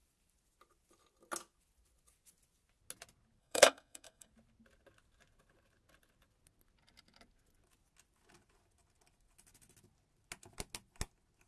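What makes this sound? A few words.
power tools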